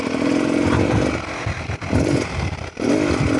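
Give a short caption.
Beta Xtrainer 300 two-stroke dirt bike engine revving, its pitch rising and falling over and over as the throttle is worked while riding.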